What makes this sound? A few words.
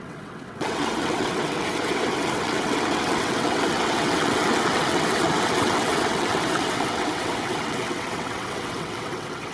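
flowing water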